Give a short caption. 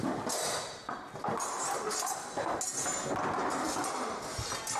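Steel swords clashing against blades and steel bucklers in sword-and-buckler sparring: repeated irregular metallic clanks and clinks from more than one pair of fencers.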